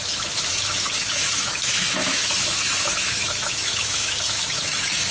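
Kitchen tap running into a sink while squid is rinsed by hand under it, with small splashes and a light knock about two seconds in.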